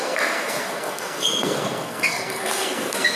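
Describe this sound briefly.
Table tennis rallies: the ball clicking off rackets and the table in quick exchanges, over a steady murmur of voices in the hall.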